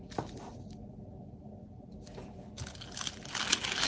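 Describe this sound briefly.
Paper stickers being peeled from their backing and handled over planner pages: soft rustling.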